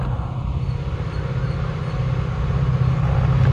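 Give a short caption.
WDG4 diesel-electric locomotive's 16-cylinder EMD two-stroke engine drumming as it approaches, growing steadily louder.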